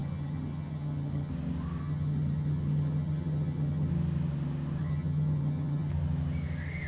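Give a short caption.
A steady low motor hum, like an engine running at idle, with a few soft knocks near the microphone.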